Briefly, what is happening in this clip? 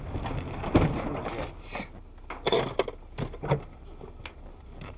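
Car on a snowy street heard from inside through a dashcam: steady road and engine noise.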